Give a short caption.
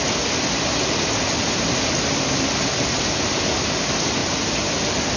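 Heavy rain falling steadily on leafy trees: a loud, dense, even hiss.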